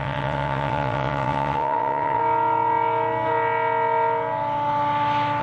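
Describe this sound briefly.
EMD-built WDP4 diesel locomotive's two-stroke V16 engine running, with a steady high whine, growing louder as it approaches.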